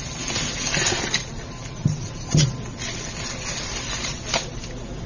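Bubble-wrap packaging crinkling and rustling in the hands as it is pulled open, with a few light clicks and one sharp snap about two and a half seconds in.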